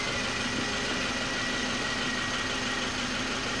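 Mazda engine idling steadily, a constant low hum, while its fuel injectors fire.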